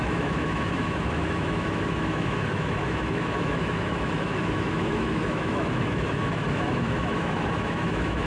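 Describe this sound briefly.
Steady mechanical hum with faint voices under it.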